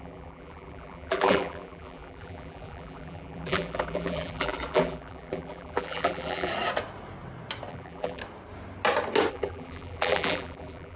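Knocks and clatters of a kitchen knife and peeled watermelon pieces against an aluminium tray and clear plastic storage boxes as the cut fruit is packed, the sharpest knock about a second in.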